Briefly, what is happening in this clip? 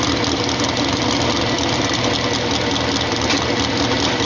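Pro stock 4x4 pulling truck's engine running.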